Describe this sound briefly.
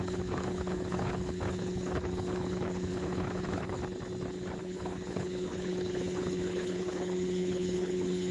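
25 hp Mercury outboard motor running under way.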